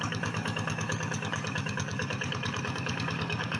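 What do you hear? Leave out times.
Single-cylinder diesel engine of a Quick G3000 Zeva hand tractor chugging steadily under load as it pulls a harrow through a flooded rice paddy. It grows gradually louder as the tractor comes closer.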